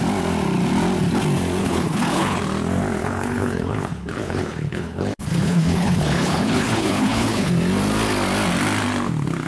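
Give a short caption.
Racing quad (ATV) engines revving and accelerating along a dirt trail, pitch rising and falling with the throttle, with a few short dips in loudness.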